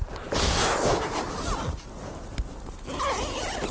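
Nylon hammock fabric and mesh bug net rustling as they are handled and pulled down, with one louder zip-like rasp about half a second in.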